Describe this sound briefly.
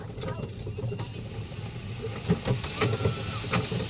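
Busy outdoor amusement-area ambience: background voices over a steady low engine-like rumble.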